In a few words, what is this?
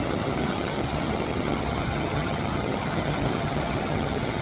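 wind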